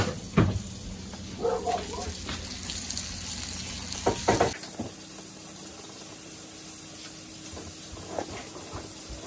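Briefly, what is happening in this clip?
Floured cod pieces frying in a pan.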